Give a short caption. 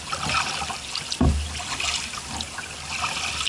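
Water trickling and dripping in a loose rhythm of paddle strokes on a kayak.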